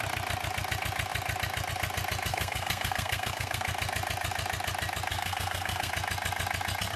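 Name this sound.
diesel engine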